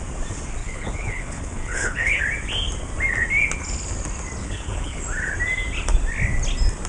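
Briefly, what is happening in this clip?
Small songbirds chirping repeatedly in short rising and falling notes, over a steady low rumble with a few low bumps.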